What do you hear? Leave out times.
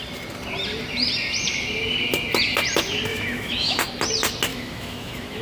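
Small birds chirping repeatedly in the background, with scattered crackles and clicks of a clear plastic blister tray as a plastic Hulk action figure is handled.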